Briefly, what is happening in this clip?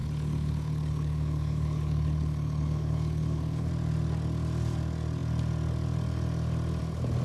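Small 2-horsepower outboard motor running steadily, pushing a mini boat along.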